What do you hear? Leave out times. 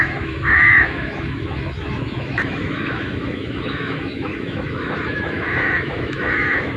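Crows cawing in short series of two or three calls.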